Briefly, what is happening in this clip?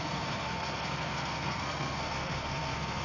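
2008 International 7500 bucket truck's MaxxForce 10 9.3-litre inline-six turbo diesel idling steadily, with a steady whine over it.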